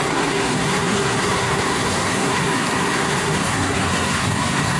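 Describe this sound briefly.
Kubota DC-70 Plus rice combine harvester running steadily as it works through the paddy, a continuous engine drone over a dense mechanical rush.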